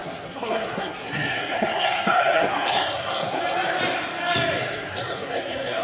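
Game sound from the court in a large, near-empty gym: a basketball being dribbled on the hardwood, with a few short thuds, and players calling out faintly.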